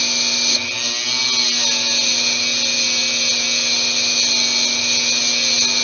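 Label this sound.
rotary tool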